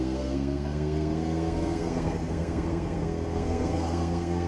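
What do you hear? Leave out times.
Motorcycle engine pulling away.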